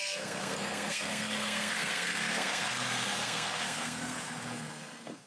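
A van's engine running under a steady rushing noise, which fades out near the end.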